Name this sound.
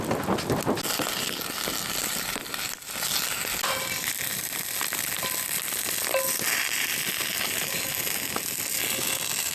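campfire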